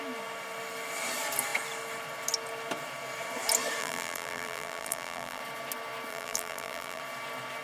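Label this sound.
safety razor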